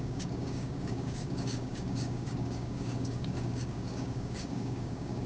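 A marker writing on a whiteboard: a run of short, irregular pen strokes over a steady low hum.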